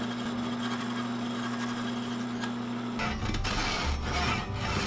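A scroll saw runs with a steady electric-motor hum as its fine blade cuts through a wooden dowel. Just after three seconds a louder, rougher power-tool sound takes over as a cut plug is held against a sander, with a sharp click near the end.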